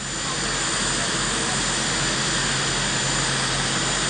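Air Force One, a Boeing 747 (VC-25A), rolling on the tarmac with its four jet engines running: a steady rush of engine noise with a thin high-pitched whine over it.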